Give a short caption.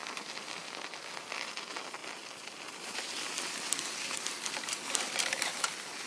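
Footsteps crunching on packed snow, an uneven run of small crackles and crunches.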